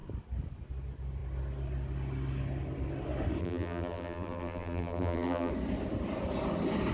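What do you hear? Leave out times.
Light propeller plane taking off and climbing overhead.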